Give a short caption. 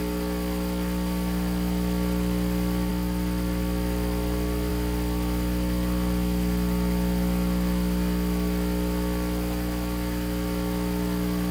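Steady electrical mains hum in the sound system's audio feed: an unchanging low hum made of several steady tones, with nothing else standing out.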